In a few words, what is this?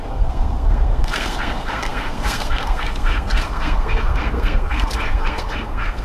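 duck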